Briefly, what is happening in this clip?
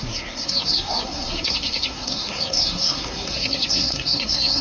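Many small birds chirping and twittering.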